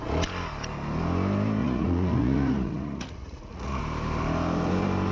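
Honda CRF450L's single-cylinder four-stroke engine revving up and down under throttle on a trail ride: the pitch climbs for a couple of seconds, drops off briefly about three seconds in, then holds at higher revs. A few sharp knocks come in, the first about half a second in and another near the dip.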